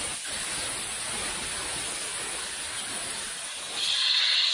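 Compressed air hissing steadily as it is blown under a rubber handlebar grip to slide the grip onto the bar. The hiss grows louder and higher near the end.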